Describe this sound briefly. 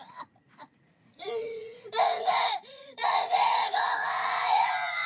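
A young woman crying and wailing in anguish, acted. Short sobbing cries come first.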